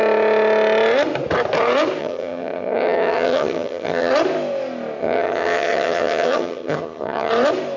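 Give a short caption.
A car engine revved hard again and again.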